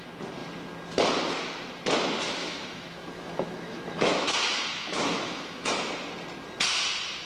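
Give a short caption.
Drill rifles being slapped, caught and struck against the hardwood floor in a silent precision rifle drill: about eight sharp cracks at uneven intervals, each ringing out through the large hall.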